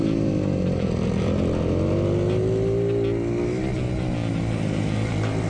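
Pit bike engines on track, the revs falling off into a corner and rising again on the throttle, twice.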